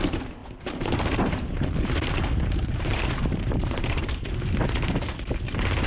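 Wind buffeting the microphone: a loud, rumbling noise that sets in about half a second in and holds steady, with scattered knocks and rattles through it.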